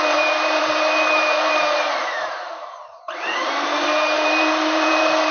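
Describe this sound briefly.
Electric kitchen mixer running steadily, beating butter-and-sugar batter for cupcakes.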